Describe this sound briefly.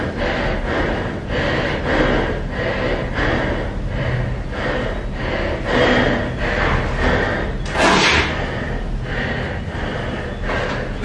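A man's heavy breathing, breath after breath, as he recovers from a set of burpees.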